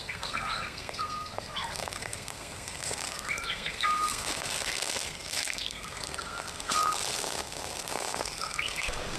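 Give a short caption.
Songbirds singing at dusk.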